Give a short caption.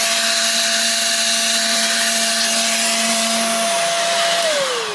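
Small spindle motor of a 3018 desktop CNC router whining steadily as a 1/8-inch end mill carves lettering into a wooden sign board.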